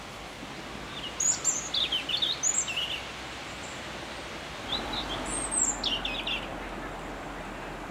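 European robin singing: two short phrases of high, thin warbling notes, the first about one and a half seconds in and the second about five seconds in, over steady background noise.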